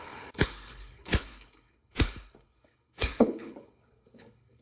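Slide hammer on a steering-wheel puller striking its stop: a run of about five sharp metal-on-metal clanks, each with a short ring, under a second apart. It is driving a heat-seized camshaft gear off a 12-valve Cummins, which is barely moving.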